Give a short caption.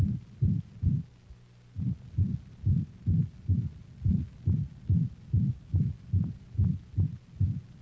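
A dog's heart heard through a stethoscope with mitral insufficiency.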